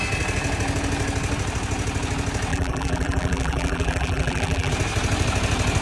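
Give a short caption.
Sawmill engine running at a steady idle with a fast, even low pulse while the saw is not cutting.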